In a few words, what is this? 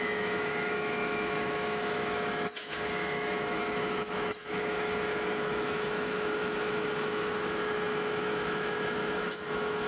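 machine tool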